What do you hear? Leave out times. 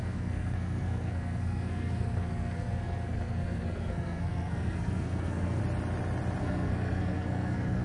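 Cessna 182's SMA turbocharged four-cylinder diesel engine and propeller running steadily on approach to land, heard inside the cabin as a loud drone.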